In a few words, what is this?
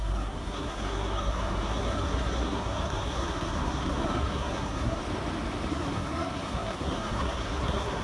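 diesel locomotive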